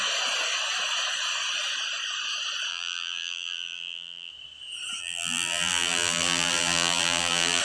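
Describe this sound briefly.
Small waves breaking and washing up a sandy beach.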